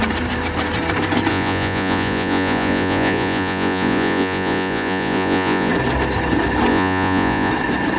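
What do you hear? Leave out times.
Electric chaff cutter running, its motor driving the bladed flywheel through a belt as it chops napier grass stalks, with a steady hum over a fast, even chopping rhythm.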